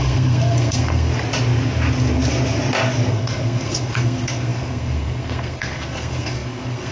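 Vivo Y11's plastic back cover pressed down onto the phone's frame, giving a scattered series of sharp clicks as its clips snap into place, over a steady low hum.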